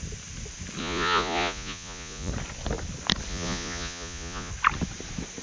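Irregular small knocks, bumps and water sounds from an angler shifting about in a float boat, over a low rumble. A short wavering pitched sound comes about a second in.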